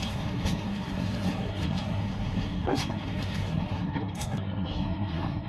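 Cleaver chopping roasted pork knuckle on a plastic chopping board: one hard chop about two and a half seconds in, with a few lighter knocks, over a steady low background hum.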